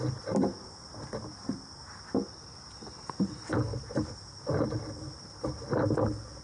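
A wooden board is handled and laid on a log, giving a series of dull knocks and thuds: one about half a second in, a few in the middle, and a loud double knock near the end. A steady high insect buzz runs underneath.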